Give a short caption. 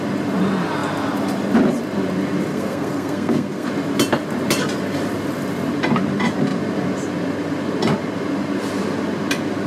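Stir-frying in a wok: food sizzling steadily while a metal spatula clinks and scrapes against the wok many times. A steady hum runs underneath.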